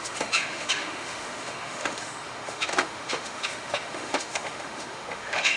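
Irregular light clicks of a hand tool on a bolt as it is backed out of a 2018 Honda Gold Wing's side panel. There is a short high chirp near the end.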